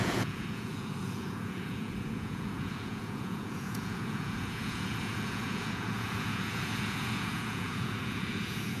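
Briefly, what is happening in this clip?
Claas Lexion combine harvester running steadily as it harvests oats, its engine and threshing gear making a continuous mechanical din.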